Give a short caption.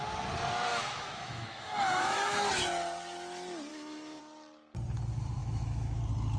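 Sports car engine accelerating hard, its pitch climbing steadily. After an edit, higher revs rise and fall away, and after another edit a steady low engine rumble.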